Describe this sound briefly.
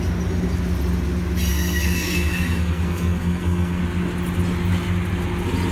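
Passenger cars of a diesel-hauled excursion train rolling past with a steady low rumble and hum.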